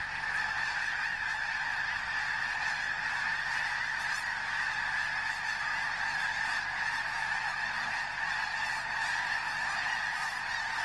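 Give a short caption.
A huge flock of snow geese calling all at once as it takes flight: a dense, unbroken din of high honking that holds steady throughout.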